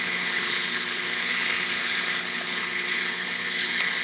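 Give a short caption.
Glow-fuel (nitro) RC helicopter engine and rotor running steadily.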